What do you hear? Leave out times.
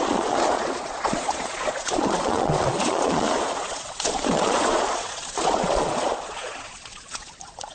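Red deer pawing and stamping in a shallow muddy forest pool, splashing water in repeated irregular sloshing bursts.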